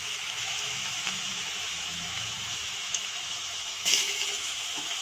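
Cauliflower manchurian balls deep-frying in hot oil in a kadai: steady sizzling, with a brief louder burst a little past three and a half seconds in.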